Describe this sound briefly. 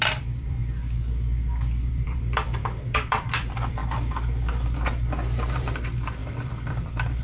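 Flathead screwdriver clicking and scraping against the screws of a plastic Trimline phone handset during disassembly: scattered small clicks.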